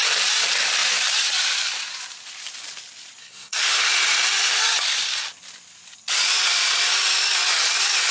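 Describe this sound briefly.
Alloyman 6-inch 20-volt cordless mini chainsaw cutting small honeysuckle branches.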